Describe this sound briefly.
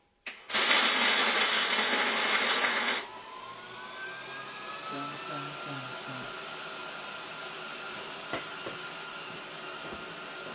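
Hammer blows on steel: three quick ringing strikes.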